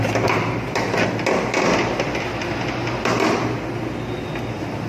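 Screwdriver and gloved hands working on contactor terminals in a motor control panel: a string of sharp clicks and knocks, loudest a little under two seconds in and again just after three seconds, over a steady low hum.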